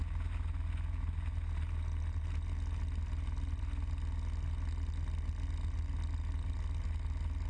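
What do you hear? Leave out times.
Harley-Davidson Road Glide Custom's V-twin engine running steadily at highway cruising speed, mixed with constant wind and road noise on the moving bike.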